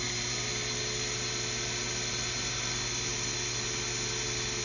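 Sherline mill's spindle motor running steadily at speed with a high whine made of several steady tones, just after spinning up.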